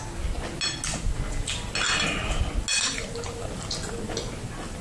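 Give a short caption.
Metal fork clinking and scraping against a ceramic plate of rice, in a dozen or so irregular short clinks as food is scooped up.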